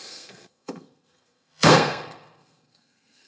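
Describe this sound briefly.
Hammer blows on the MGA's rear body panel, straightening crash damage. A few single strikes.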